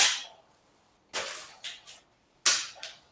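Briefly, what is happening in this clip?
Gloves being taken off, their hook-and-loop wrist straps ripped open: three short rasping rips, the first the loudest.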